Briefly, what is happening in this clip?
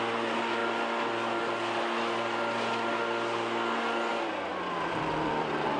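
Stihl BR 700 backpack leaf blower's two-stroke engine running at high throttle, blowing leaves.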